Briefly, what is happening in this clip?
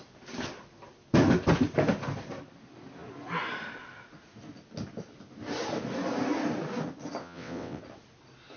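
A studio-light box and its packaging handled and opened by hand: irregular rustling, knocks and clatter.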